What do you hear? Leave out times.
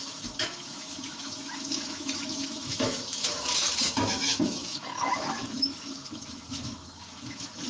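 Kitchen mixer tap running into a stainless steel sink while a metal pot and bowl are washed under it, with the water stream briefly interrupted and occasional sharp clanks of metal against metal.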